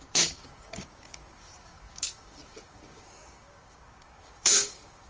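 Two sharp air rifle shots about four seconds apart from a Daystate Air Wolf MCT pre-charged pneumatic rifle, with a couple of lighter clicks between them.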